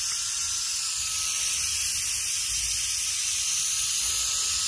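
Steady hiss of high-pressure air bleeding slowly out of a PCP air rifle's reservoir tube through a mini male fill coupler. The tube is being emptied gently so it is fully depressurised before it is opened.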